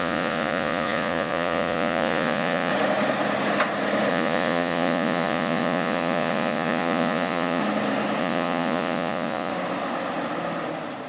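Scania S580's 16-litre V8 diesel running steadily at low revs, growing fainter near the end as the truck moves off.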